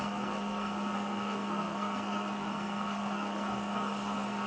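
A steady low electrical hum with an even hiss, unchanging throughout; no distinct cutting strokes stand out.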